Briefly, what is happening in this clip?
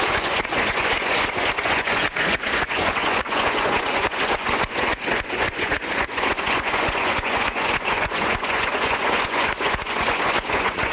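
A large audience applauding.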